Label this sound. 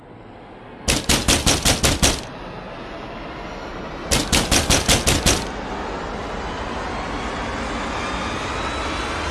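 door knock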